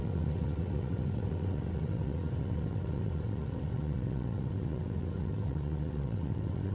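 Laboratory fume hood running, its exhaust fan drawing air: a noisy, steady low rumble.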